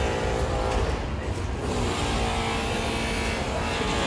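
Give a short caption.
Construction drill running steadily, a continuous drone with no breaks.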